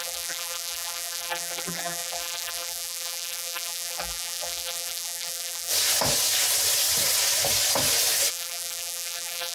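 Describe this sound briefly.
Minced meat frying in a wok.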